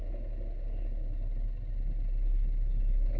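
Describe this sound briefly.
Engine of a small open vehicle running as it is ridden, with wind rush.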